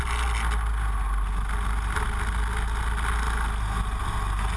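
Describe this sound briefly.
Racing go-kart engine running hard through a lap, its note rising and easing as the kart speeds up on the straights and slows for corners, over a heavy low rumble of wind on the onboard microphone.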